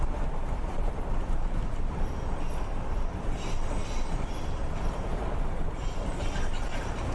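Steady low rumble with hiss as a strong earthquake begins to shake the ground.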